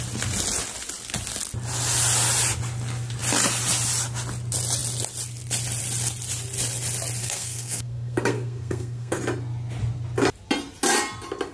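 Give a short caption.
Plastic film rustling and crinkling as it is pulled off a wrapped pan.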